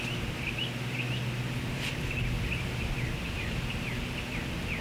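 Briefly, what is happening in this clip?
A bird chirping over and over.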